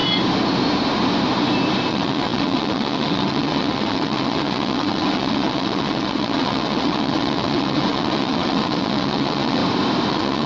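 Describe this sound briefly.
Steady road and engine noise of a moving vehicle, heard from inside it.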